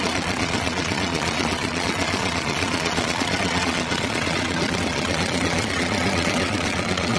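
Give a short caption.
Small engine running steadily, driving a belt-and-flywheel sugarcane crusher as cane stalks are fed through its rollers.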